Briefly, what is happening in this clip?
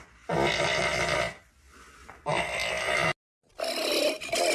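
A run of separate animal calls cut one after another with brief silences between them.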